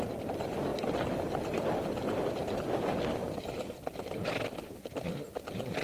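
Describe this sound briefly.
Horse hoofbeats on a dirt trail, heard from the saddle as a run of sharp clicks over a steady rushing noise.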